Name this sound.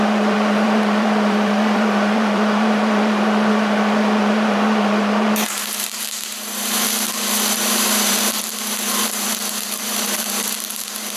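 welding arc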